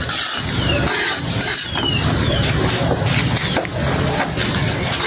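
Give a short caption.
A small hand tool scraping and chopping at dry soil and debris on a concrete floor, in a quick, uneven run of strokes.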